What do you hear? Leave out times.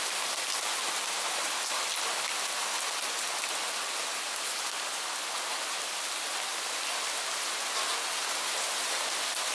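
Light rain falling steadily: an even high hiss with many scattered sharp drop ticks.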